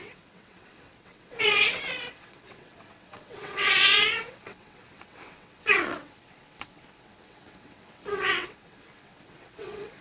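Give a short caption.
Female Persian cat meowing repeatedly: six drawn-out calls of varying length.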